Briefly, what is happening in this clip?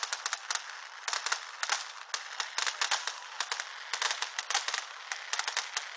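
Fireworks display.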